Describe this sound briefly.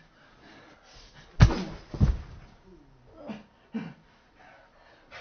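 Scuffle of a staged fight on a carpeted floor.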